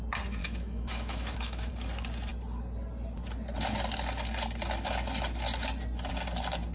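Parchment paper crinkling and rustling as hands fold and smooth it around the rim of a cake pan, in two spells with a sharp crackle about half a second in. A low steady hum runs underneath.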